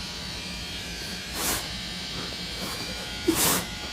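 A faint steady electrical buzz, with a sharp click at the start and two short hissing noises, one about two seconds in and one near the end.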